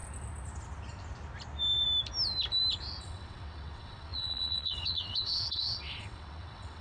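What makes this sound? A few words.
songbird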